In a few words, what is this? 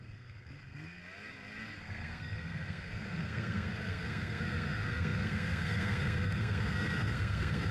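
snowmobile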